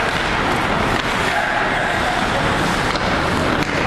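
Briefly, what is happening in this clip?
Ice hockey rink sounds: skates scraping on the ice over a steady noisy background, with a few sharp stick or puck clacks.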